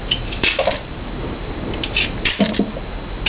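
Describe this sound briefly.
Vegetable peeler scraping and cutting into a hard rutabaga in short, irregular strokes, about half a dozen of them.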